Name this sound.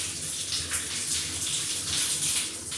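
tap water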